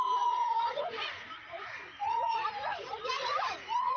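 A metal swing squeaking as it rocks: a steady high squeal under a second long, recurring about every two seconds, with children's voices and laughter between the squeals.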